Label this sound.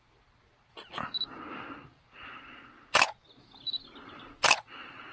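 camera shutter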